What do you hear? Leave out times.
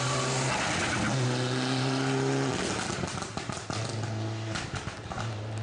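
Mitsubishi Lancer Evolution IX's turbocharged four-cylinder engine driven hard, its note holding a steady pitch with short breaks between gears.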